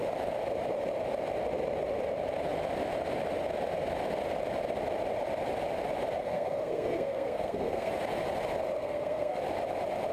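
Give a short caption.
Motorcycle engine running steadily at cruising speed during a ride.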